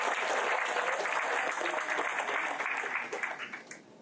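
Audience applauding, the clapping thinning out and dying away about three and a half seconds in, followed by a brief low thump near the end.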